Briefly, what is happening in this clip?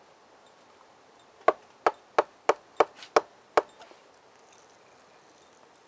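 Knife blade stabbing through the tin lid of a can of coconut milk to cut it open.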